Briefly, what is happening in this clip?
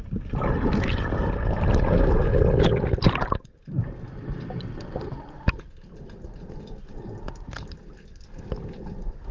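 Water sloshing and gurgling around a snorkeller's camera at or below the surface, with irregular small clicks and knocks.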